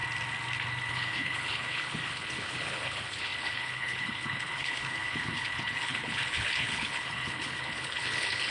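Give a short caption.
Water from a garden hose spraying onto the steel boom and body of an excavator.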